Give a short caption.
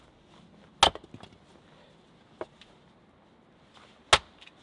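Small axe splitting kindling on a wooden chopping block.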